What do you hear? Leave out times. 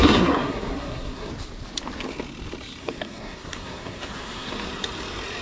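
Mountain bike rolling down a dirt singletrack.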